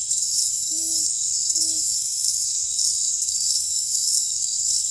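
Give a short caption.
Night chorus of crickets: a dense, steady, high-pitched trilling that pulses, over a steady low rumble.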